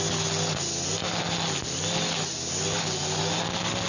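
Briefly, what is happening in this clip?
Petrol brush cutter engine running at working speed, its note wavering.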